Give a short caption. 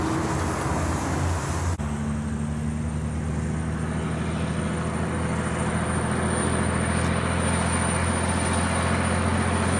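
Heavy diesel trucks pulling uphill past the roadside, one after another: a steady engine drone mixed with tyre and road noise.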